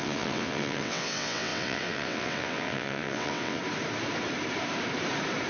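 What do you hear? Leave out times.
Apple juice processing machinery running in a hall: a loud, steady mechanical noise with a thin steady tone in it.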